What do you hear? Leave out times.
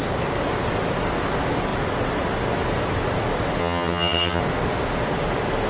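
Steady interior noise inside a city transit bus, from its engine and the road, as it slows and stands at a stop.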